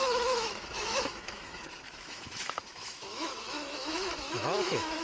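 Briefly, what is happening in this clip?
Sur-Ron Light Bee electric dirt bike being ridden over a dirt trail: the electric motor's whine rises and falls in pitch again and again with the throttle, over a steady rush of tyre and wind noise.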